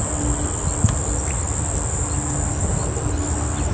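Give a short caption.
Steady high-pitched insect buzz, like a cricket or cicada, over a low rumbling background noise.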